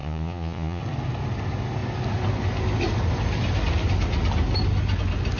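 GMC pickup truck's engine idling with a steady low rumble.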